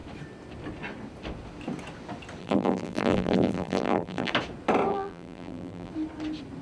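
A string of fairy lights clattering and knocking against a wooden floor as it is handled. A dense run of clatter starts about two seconds in and lasts a little over two seconds.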